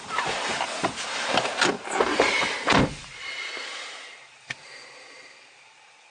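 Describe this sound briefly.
Rustling and knocks as someone climbs into an Audi A4 Avant.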